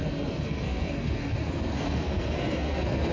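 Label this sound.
freight train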